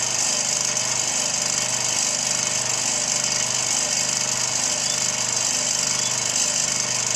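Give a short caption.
Electric vibrating base under a wooden resin mould, running with a loud, steady buzz and rattle as it shakes freshly poured polyester resin to lift the air bubbles out.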